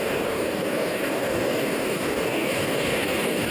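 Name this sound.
surf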